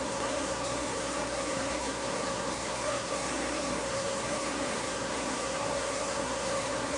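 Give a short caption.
Steady electrical mains hum, several tones at once over a hiss, on an old videotape's sound track.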